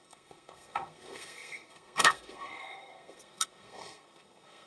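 A few sharp metal clicks as pliers pull a cotter pin out of the lift lever's linkage rod inside a tractor's hydraulic lift housing, the loudest about two seconds in, with faint handling rustle between.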